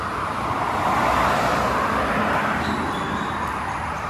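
Road traffic: a passing vehicle's tyre and engine noise swells to a peak about one and a half seconds in and then fades away.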